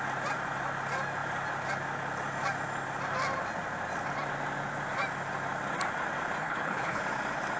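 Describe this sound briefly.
A crane truck's engine runs steadily under a dense chorus of honking calls from a flock of birds.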